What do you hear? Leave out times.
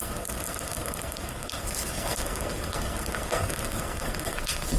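Plastic film and a plastic piping bag crinkling and rustling under gloved hands, with scattered light clicks and taps.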